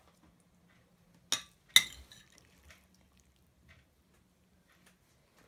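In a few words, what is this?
tableware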